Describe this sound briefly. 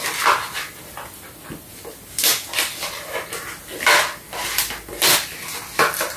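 Cardboard and plastic toy packaging being handled as a small figure is unpacked: an irregular run of crinkles, scrapes and sharp clicks.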